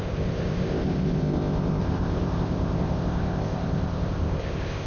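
Yamaha 30 hp outboard motor running steadily at about 3,000 rpm with the boat planing, one even engine note over a continuous rush of water and wind.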